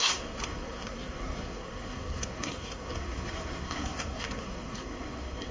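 Masking tape pulled off a small painted model part: one short, loud rasp, followed by a few faint clicks as the part is handled, over a faint steady hum.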